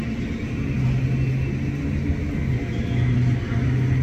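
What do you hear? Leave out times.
Boeing 747's four jet engines running at taxi power.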